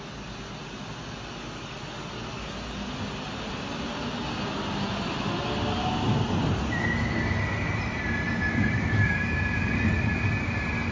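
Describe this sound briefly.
Stadler ABe 4/12 metre-gauge electric multiple unit running in.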